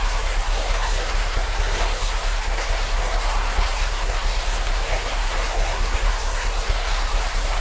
Wiltbergstraße, Berlin Buch - Panke river flow at bridge
Berlin Buch, flow of river Panke at/under bridge
(Sony PCM D50, DPA4060)
Berlin, Germany, 2 February